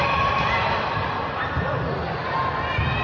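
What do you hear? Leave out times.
Indoor volleyball gym.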